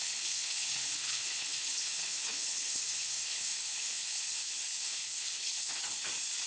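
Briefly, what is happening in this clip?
Loud, steady hiss of steam blowing from the open cylinder drain cocks of a narrow-gauge steam locomotive as it starts to move off.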